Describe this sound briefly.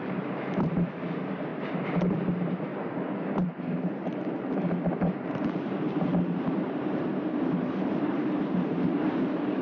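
Bombardier R142 subway train heard from inside the car as it pulls out of the station and picks up speed into the tunnel.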